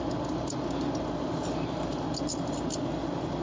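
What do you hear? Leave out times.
Metal kitchen tongs clicking and tapping in a disposable aluminium foil pan as raw chicken drumsticks are turned over, in irregular sharp clicks over a steady low background hum.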